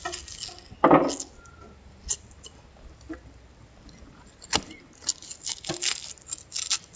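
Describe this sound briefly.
Fillet knife cutting along the backbone of a large fish, giving irregular small clicks and scrapes as the blade meets the bones.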